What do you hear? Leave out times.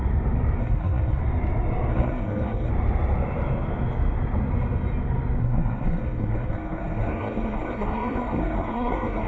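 Freight train of double-stack container cars and tank cars rolling past close by: a steady heavy rumble of wheels on rail.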